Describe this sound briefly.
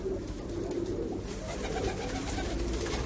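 Many domestic pigeons cooing together in a loft, a continuous overlapping low warbling murmur.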